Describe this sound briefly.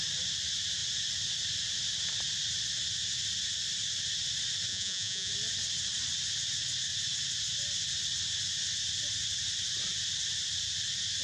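Steady, continuous drone of a forest insect chorus, several high-pitched layers held at an even level.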